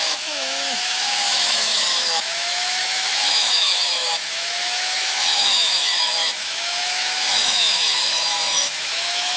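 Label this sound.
angle grinder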